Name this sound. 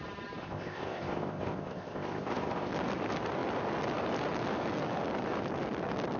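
car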